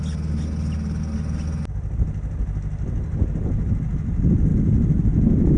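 A small dinghy outboard motor running steadily. About two seconds in it cuts off abruptly and gives way to a gusty, low rumble of wind on the microphone that grows louder toward the end.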